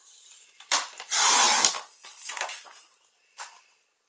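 Sliding-blade paper trimmer cutting cardstock. A click about a second in, then the blade is drawn down its track and slices the sheet in one quick swipe of just over half a second. Afterwards the paper scrapes and rustles softly as it is shifted on the trimmer base.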